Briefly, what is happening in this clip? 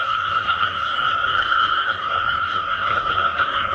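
Dense chorus of many frogs calling at once in a steady, unbroken din: a breeding chorus of frogs gathered after the season's first rains.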